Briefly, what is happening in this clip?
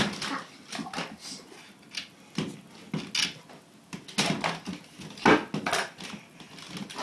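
Scattered clicks and knocks of plastic toy bricks and a plastic toy-box lid being handled.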